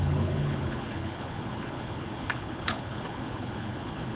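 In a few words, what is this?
hand tools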